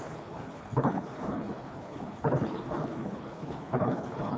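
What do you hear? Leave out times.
Heavy gunfire in the distance.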